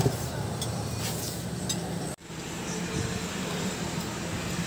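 Light clinks and taps as an amplifier circuit board with its aluminium heatsink is handled, over a steady room hum. The sound cuts out abruptly about two and a half seconds in, then the hum returns.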